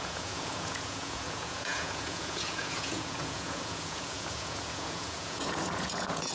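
Curry frying in a pan with a steady sizzle. A single clink about one and a half seconds in, then from near the end a utensil stirring and scraping in the pan with several sharp clinks.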